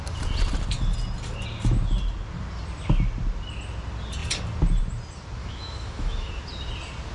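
Several small birds chirping with many short, high calls, over a low rumble broken by a few dull thumps.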